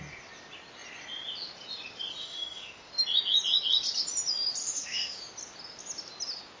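Several small songbirds singing and calling, a run of quick chirps and trills, busiest from about three to five seconds in, over a faint steady hiss.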